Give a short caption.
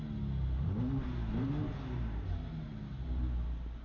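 Mercedes E400 Coupe's 3.0-litre twin-turbo V6 starting from cold.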